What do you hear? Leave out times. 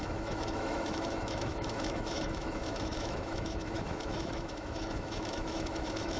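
Steady rolling noise from a Max II 6x6 amphibious ATV being flat-towed on pavement: its tires on the road and its body and tow bar rattling, over a constant low hum.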